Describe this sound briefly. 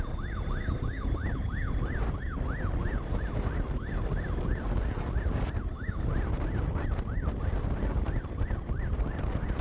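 Brazilian police motorcycle siren in a fast warble.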